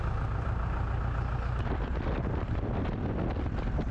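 Steady engine and road noise of a jeep-style shared taxi driving along, heard from inside the cab.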